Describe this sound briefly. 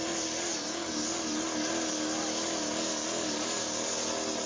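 Engine of a competition pulling vehicle running hard at high revs while it drags a weight sled.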